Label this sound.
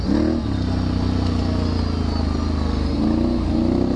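ATV engine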